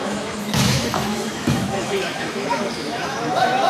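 A volleyball struck three times in quick succession during a rally, sharp slaps about a second in, the first the loudest, over background voices.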